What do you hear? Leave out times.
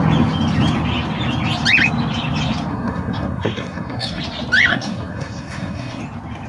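Cockatiels calling in an aviary.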